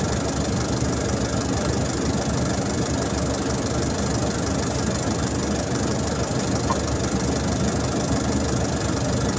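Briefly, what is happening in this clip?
Hyundai Coaster minibus engine idling steadily.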